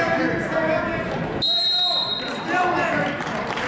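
Shouting from spectators and coaches in a gym, cut across about one and a half seconds in by a single high-pitched blast lasting under a second, a referee's whistle stopping the wrestling.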